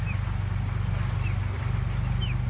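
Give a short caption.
A boat's engine running with a steady low rumble.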